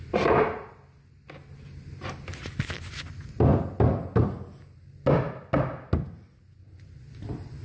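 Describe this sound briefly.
A hand knocking on wooden stair treads.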